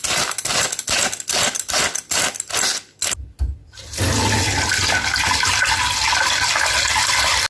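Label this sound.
peeler, water tap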